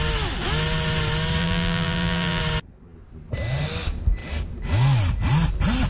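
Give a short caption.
Cordless drill boring a pilot hole into the side of a plywood box.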